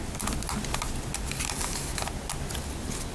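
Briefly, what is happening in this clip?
Plastic Redi Barrel twisty puzzle (a shape mod of the Redi cube) being turned by hand: irregular plastic clicks and clacks as its corners snap round.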